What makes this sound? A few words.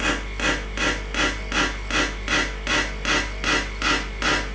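rasping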